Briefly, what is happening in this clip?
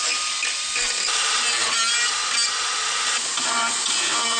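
Hand-held power drill running at varying speed while working in the front guard area of a Nissan Navara.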